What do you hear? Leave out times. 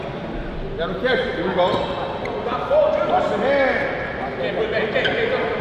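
A basketball dribbled on a hardwood gym floor, with men's voices ringing in a large gym hall.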